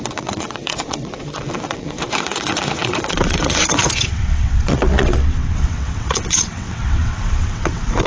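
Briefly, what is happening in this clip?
Hand ratchet clicking as it backs off the 10 mm nuts on a scooter's seat hinge.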